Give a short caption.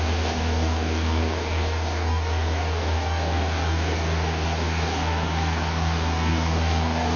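Timberking 2000 band sawmill running at full throttle, its engine giving a steady drone while the band blade saws through an ash log.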